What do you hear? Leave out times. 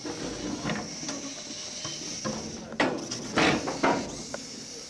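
Small two-wheeled robot's drive servo motors whirring as it spins and shuffles about on a concrete floor.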